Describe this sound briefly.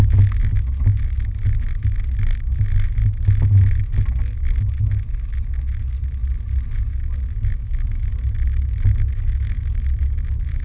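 Steady low rumble of a sled sliding down a packed-snow track, mixed with wind buffeting the microphone.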